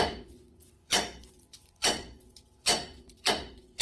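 Hammer blows on metal at a Chevrolet Trailblazer's tie rod end: six sharp, ringing strikes, coming a little faster toward the end. They are meant to shock the tie rod end's tapered stud loose from the steering knuckle without a pickle fork.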